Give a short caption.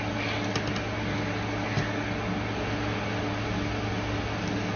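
Steady low hum of room background noise.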